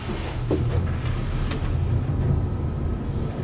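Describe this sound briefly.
Otis elevator car travelling, its machinery heard from inside the car as a steady low hum.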